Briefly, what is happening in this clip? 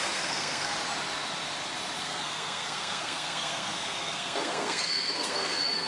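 LZ-1500L open dual-shaft mixer running under test, its anchor agitator and high-speed dispersers driven by electric motors: a loud, steady mechanical noise. A thin high whistle comes and goes several times.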